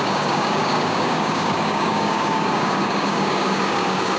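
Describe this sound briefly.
Sterling L8500 dump truck's diesel engine running as the truck moves backward.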